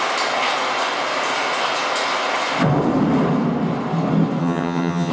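Nature film soundtrack played through room speakers: a steady rushing noise, joined suddenly about two and a half seconds in by a deeper rumble.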